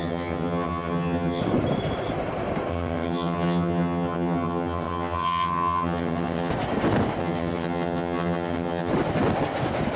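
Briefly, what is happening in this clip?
Narrow-gauge steam train running, heard from an open carriage window: the steady rumble and clatter of the coaches' wheels on the track.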